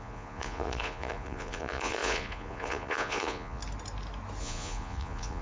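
Thin clear plastic tray insert crackling and clicking as a 1:64 die-cast toy car is pried out of its moulded slot: a quick run of sharp clicks over about three seconds, loudest near the middle, then a soft brief rustle.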